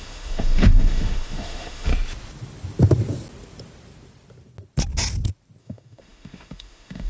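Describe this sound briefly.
Hands working on the wiring and plastic connectors under a car seat: scattered sharp clicks and rustling.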